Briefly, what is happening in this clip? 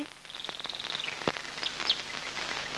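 Small birds chirping faintly, short high chirps and one brief trill, over the steady hiss of an old film soundtrack.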